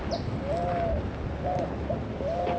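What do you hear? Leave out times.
A dove cooing softly.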